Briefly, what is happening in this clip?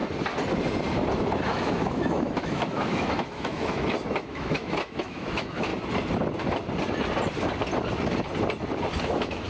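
Passenger train running along the track, heard from beside a carriage: a steady rumble with the wheels clattering rapidly over the rail joints.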